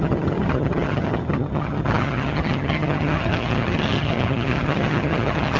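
Wind buffeting a handheld phone's microphone on a moving motorcycle: a loud, steady rumbling rush.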